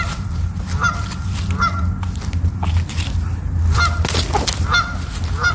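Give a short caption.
A flock of Canada geese honking.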